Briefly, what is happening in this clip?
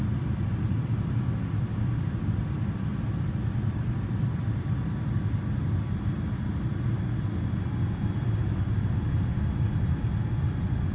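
Steady cabin noise inside a Boeing 787-9 Dreamliner on its descent: a low, even rumble of engines and airflow, with faint steady tones above it.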